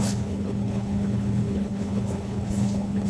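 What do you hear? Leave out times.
A steady low hum, with a few faint brushing rustles.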